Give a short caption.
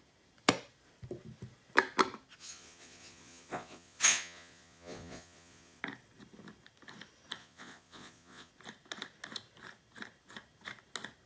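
A rubber rock-tumbler barrel being opened by hand: a few sharp clicks and knocks as its metal lid comes off.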